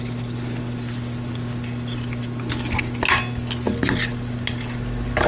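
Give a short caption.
Kitchen cooking sounds at a frying pan of chicken pieces.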